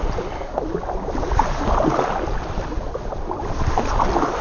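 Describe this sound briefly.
Double-bladed kayak paddle dipping and pulling through calm creek water, alternating sides.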